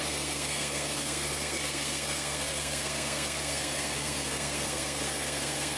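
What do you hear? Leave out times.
A large vertical band sawmill running steadily while its blade cuts lengthwise through a wooden slab, with the steady low hum of the mill's drive under the noise of the cut.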